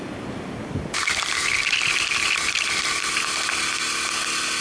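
Wind on the microphone for about the first second, then a sudden change to riding a Honda Super Cub 50 on a soaked road in rain: a steady hiss of spray from the wet road, with scattered ticks of raindrops hitting the camera and a faint engine hum beneath.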